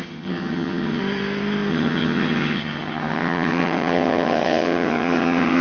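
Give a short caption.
Ford Escort rally cars at full throttle on gravel forest stages, one after another, engines climbing in pitch and dropping back repeatedly through gear changes and lifts.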